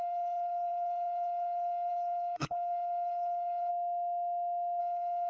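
Steady 700 Hz sine-wave test tone for checking left and right speakers. It moves from the left channel to the right about two and a half seconds in, with a short click at the switch.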